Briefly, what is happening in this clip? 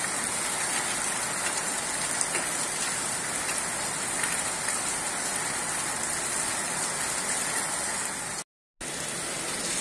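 Steady rain from a tropical storm falling, an even hiss with no letup.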